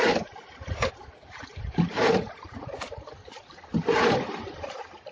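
Water splashing in a regular rhythm: a short splash about every two seconds, each with a dull knock just before it.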